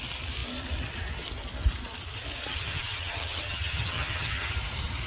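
Bicycle tyres rolling over a wet dirt trail: a steady hiss over a low rumble, with one sharp knock about one and a half seconds in.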